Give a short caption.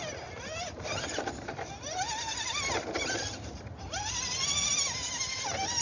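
Redcat Everest-10 RC rock crawler's electric motor and gears whining, the pitch rising and falling again and again as the throttle is worked while it climbs over rocks.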